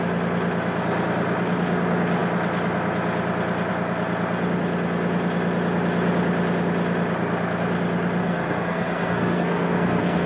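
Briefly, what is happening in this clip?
Kubota L2501 compact tractor's three-cylinder diesel engine running steadily.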